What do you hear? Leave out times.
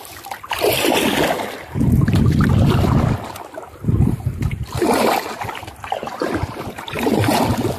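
Kayak paddle strokes in calm lake water.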